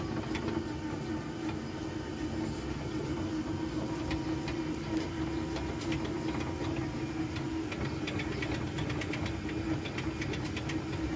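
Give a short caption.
Tractor-style ride vehicle's motor running steadily as it rolls along its guide track: a constant hum over a low rumble.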